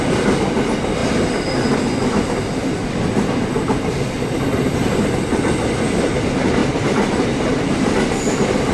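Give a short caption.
Container freight train's wagons rolling past close by: a loud, steady rumble with wheels clacking over the rail joints and a few brief high-pitched wheel squeals.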